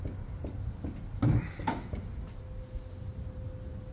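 A sharp clunk about one and a half seconds in, followed by a smaller knock, as the Ford Flex's hood release is pulled and the hood latch pops open. A faint steady tone is heard in the second half.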